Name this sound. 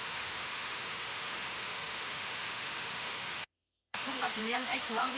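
water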